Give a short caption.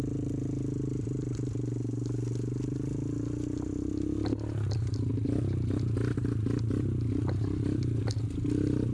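Kawasaki KLX110 pit bike's small single-cylinder four-stroke engine running under way on a dirt trail.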